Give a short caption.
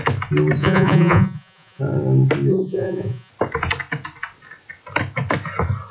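Computer keyboard typing: quick runs of key clicks in several bursts with short pauses between them. A voice sounds indistinctly under some of the clicks.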